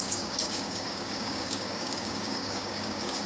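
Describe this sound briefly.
Small clear plastic medicine packet crinkling and crackling in the hands as it is opened, in small scattered ticks over a steady background hiss.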